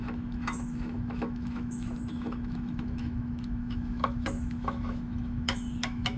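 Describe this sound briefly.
Small metal clicks and ticks as a screwdriver drives the screws fastening a plate onto a generator's carburetor.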